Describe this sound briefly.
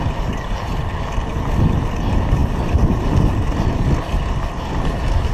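Wind buffeting a handlebar-mounted GoPro's microphone while riding a bicycle, a steady low rumble that swells in gusts.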